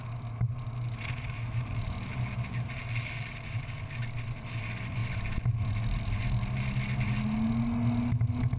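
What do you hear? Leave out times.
Off-road vehicle engine running while driving on a sand track, its pitch rising, holding and dropping several times with the throttle over a steady low rumble.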